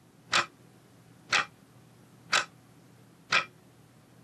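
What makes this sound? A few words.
clock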